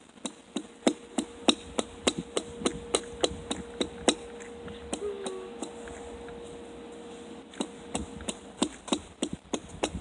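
A machete chopping pond ice to widen a fishing hole: a quick run of sharp strikes, about three a second, pausing briefly a little past halfway, then starting again.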